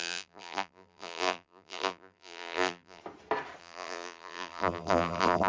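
A cordless driver whirs briefly at the start as it finishes driving a screw. Then comes scraping and knocking as the wooden jig is handled and turned over on the saw table, with a cluster of loud wooden clunks near the end as it is set down.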